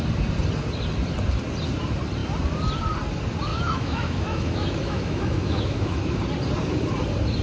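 Steady low outdoor rumble, with two short, arching animal calls about two and a half seconds in.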